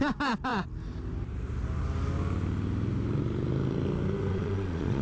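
Kawasaki Ninja sportbike's engine pulling away from a stop and accelerating gently, its note rising slowly, with wind and road noise.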